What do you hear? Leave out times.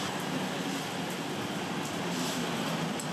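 Busy kitchen noise: dishes and utensils clinking and knocking over a steady hiss.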